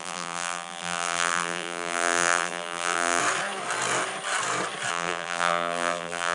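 Handheld electric immersion blender running in a pot of thick pancake batter: a steady motor whine under a churning noise that swells and eases as the blade is worked through the batter, making a bunch of noise.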